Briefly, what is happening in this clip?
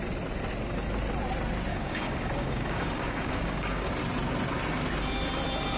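Tractor diesel engine running steadily under load as it pulls a stalled road roller on a chain to tow-start it, with men shouting over it.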